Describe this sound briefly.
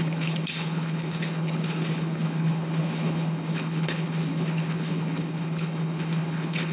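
Hands and small tools working on a plastic drone body: scattered clicks and taps of small hard parts being handled, four of them sharper, over a steady low hum.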